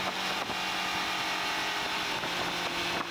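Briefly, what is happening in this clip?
Yamaha 130 hp four-stroke outboard driving a planing boat.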